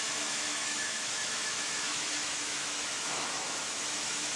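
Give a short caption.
Üstünkarlı UHM 120 H T tandem log bandsaw cutting a log fed on a rail-mounted hydraulic log carriage: a steady, dense machine noise with a few steady tones.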